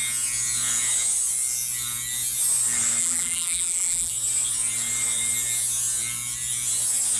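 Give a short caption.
Dremel rotary tool with a thin abrasive cut-off disc cutting through a small metal suspension plate, the motor running steadily with a high grinding hiss as the disc bites, throwing sparks.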